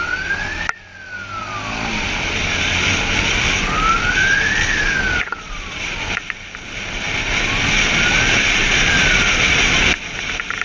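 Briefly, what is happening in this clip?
Police siren wailing.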